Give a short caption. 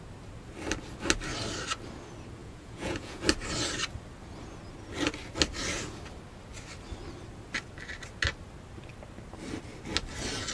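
Knife slicing through a slab of salo (cured pork fat) on a plastic cutting board.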